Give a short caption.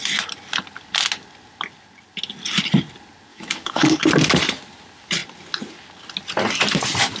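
Irregular scratching, rustling and knocking as a cat scrabbles in a plastic laundry basket of clothes, clawing at its rim. These are the clumsy, repeated attempts of a cat with cerebral hypoplasia who cannot balance well enough to hop out.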